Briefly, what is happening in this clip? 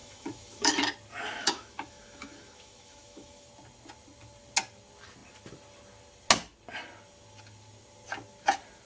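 Hammer tapping a 1-inch chisel into the seam of a plastic laptop charger case held in a bench vise.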